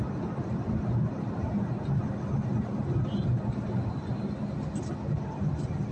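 City street traffic heard from a moving vehicle: a steady low rumble of engines and road noise, with a few faint, brief high-pitched sounds partway through.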